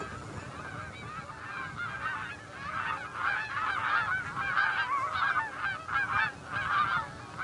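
A large flock of wild geese honking as it flies over, many calls overlapping, louder from about two and a half seconds in.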